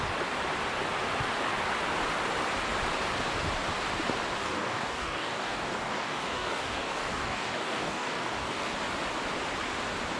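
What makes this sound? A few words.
stream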